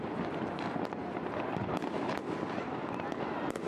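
Many fireworks going off at once: a continuous crackle and popping with frequent sharper bangs every fraction of a second.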